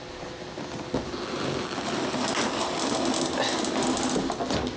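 Handling noises from a plastic table fan being moved: several separate knocks and clicks with rustling in between, the sharpest about two and a half and three and a half seconds in. The fan is switched off.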